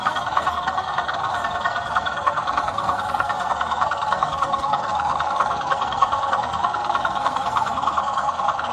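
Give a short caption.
Sound-fitted OO gauge model InterCity 125 (HST) running past, its sound decoder playing the diesel power car's engine sound through the model's speaker.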